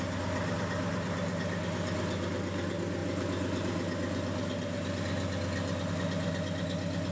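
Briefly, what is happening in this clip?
1970 Dodge D100 pickup's 318 cubic-inch V8 idling steadily, with the automatic in park or neutral.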